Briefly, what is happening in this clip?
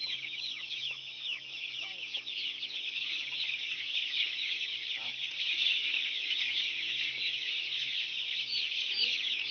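A flock of young chicks peeping continuously, a dense chorus of overlapping high-pitched chirps.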